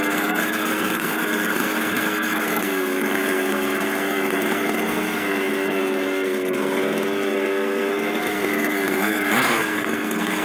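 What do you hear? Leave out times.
Small two-stroke engine of a petrol RC car running steadily.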